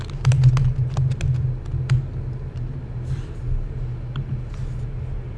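Typing on a computer keyboard: a quick run of key clicks in the first two seconds, then a few separate clicks spaced out.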